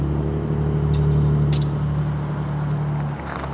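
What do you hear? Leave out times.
Diesel front-end loader working at a coal pad, its engine running steadily with scattered sharp clanks.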